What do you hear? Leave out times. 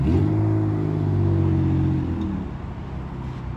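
Infiniti G35 coupe's 3.5-litre V6 engine, rolling at idle, is blipped.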